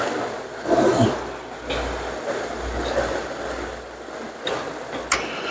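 Steady rush of whitewater pouring over rocks, with a few sharp clicks and knocks from close handling, two of them near the end.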